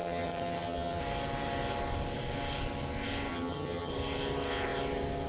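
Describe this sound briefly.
Powered hang glider's engine droning steadily high overhead.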